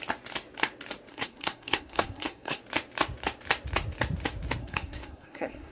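A deck of oracle cards being shuffled by hand: a quick, even run of card slaps, about five or six a second, that stops shortly before the end.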